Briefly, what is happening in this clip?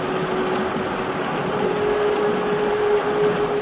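Small forest creek rushing over rocks: a steady hiss of white water.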